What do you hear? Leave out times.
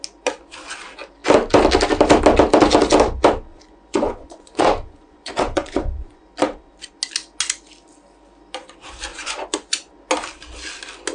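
Two steel spatulas chopping and scraping chocolate lentils into ice cream mix on the frozen stainless steel plate of a roll ice cream machine, with sharp metal taps and scrapes.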